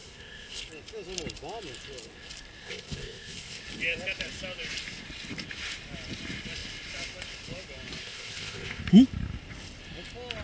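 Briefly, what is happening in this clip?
Rustling and scattered clicks of people moving about and handling mountain bikes on dry leaf litter, with faint indistinct voices in the background.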